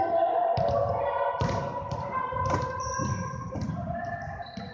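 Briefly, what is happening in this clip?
Basketballs dribbled and bouncing on a hardwood gym floor: a string of irregular thuds echoing in the large hall.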